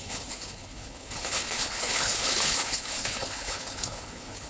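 Crumpled newspaper packing rustling and crinkling as hands dig into a cardboard box and pull it out, loudest from about one and a half seconds in to about three seconds in. A faint steady low hum lies under it.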